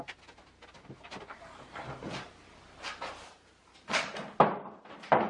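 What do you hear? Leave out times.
Wooden knocks and clunks as 2x4 rails with wooden brackets are set down onto the leg frames of a knock-down table and fitted in place.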